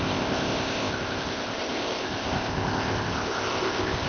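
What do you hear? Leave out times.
Surf washing on a beach with wind on the microphone.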